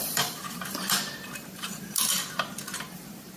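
Light, scattered clicks of a flat-blade screwdriver and a plastic retaining ring against the metal rim of a motorcycle's Monza-style gas cap as the ring is pried free and lifted out; about five small clicks, the loudest about half a second in.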